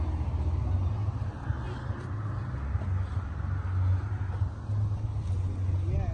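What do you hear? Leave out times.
Wind buffeting the phone's microphone in an uneven low rumble, mixed with road traffic on the bridge.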